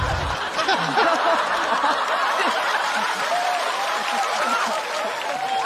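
Large studio audience laughing, many voices at once, with individual laughs standing out from the crowd; it fades a little near the end.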